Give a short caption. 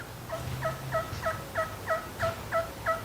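Turkey yelps blown on a bocote-wood trumpet turkey call made by Mark Prudhomme.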